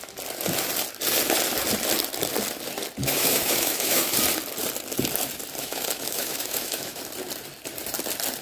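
Plastic packaging crinkling and rustling continuously as a cross-stitch kit and its bundle of embroidery floss are handled, with a few light knocks.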